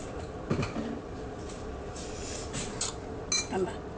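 Tableware being handled: a soft knock about three-quarters of a second in, then one sharp clink near the end, like a utensil or fingers against a ceramic plate.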